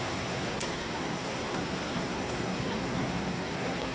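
PSE Tac-15 crossbow firing: one short, sharp snap about a second in, quiet for a crossbow, over a faint steady hiss.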